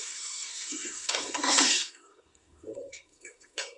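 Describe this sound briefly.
A metal spatula scraping and knocking against a stainless steel wok as green beans are stir-fried, in several short bursts with quiet pauses between.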